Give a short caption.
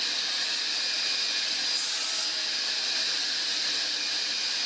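Sliding table panel saw running idle while the board is set up, with no wood being cut: a steady hiss with a high whine.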